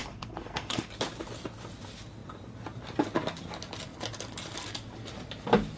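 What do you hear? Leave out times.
Plastic shrink-wrap crinkling and a cardboard trading-card box being torn open and handled while a foil-wrapped pack is pulled out.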